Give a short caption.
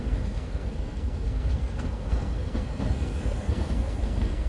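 Freight train rolling past close by: steel wheels of tank cars and covered hoppers clacking over the rail with a steady, heavy low rumble and sharp clicks now and then.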